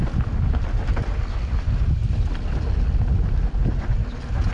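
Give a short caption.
Wind buffeting the camera microphone and tyres rumbling over a dirt trail as a mountain bike descends at speed, with frequent small clicks and rattles from the bike.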